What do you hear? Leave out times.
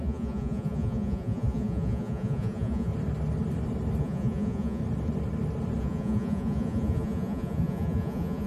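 Steady engine and road noise from inside a moving vehicle on a highway.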